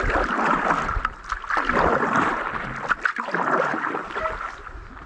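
Canoe paddle strokes in lake water: splashing and swishing that swells and eases about every second and a half.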